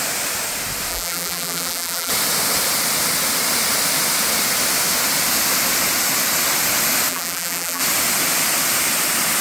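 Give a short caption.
A tall waterfall's water crashing onto rock, a steady loud rush.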